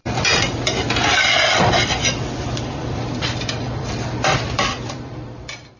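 A metal spatula clicks against a nonstick frying pan and scrapes for about a second as it slides a thin tortilla out. A few sharp clinks of the spatula on an aluminium sheet pan follow.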